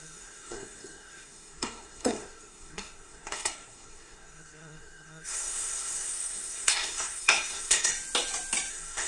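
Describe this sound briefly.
Metal utensils clinking and scraping against grill pans and a bowl while pancakes are cooked.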